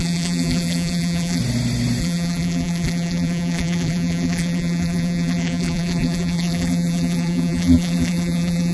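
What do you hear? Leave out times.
A steady mechanical hum, even and unchanging throughout, like a motor or appliance running.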